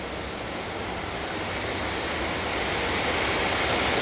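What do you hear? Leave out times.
Twilight Express train hauled by an EF81 electric locomotive approaching and passing close by.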